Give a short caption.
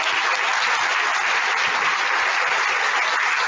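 Audience applauding in a conference hall. The applause is dense and steady.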